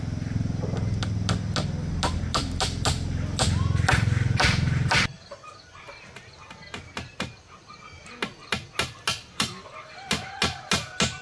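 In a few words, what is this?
hammer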